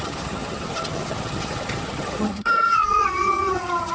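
Steady background hiss, then about two-thirds of the way in a single long, drawn-out call begins suddenly and falls slowly in pitch.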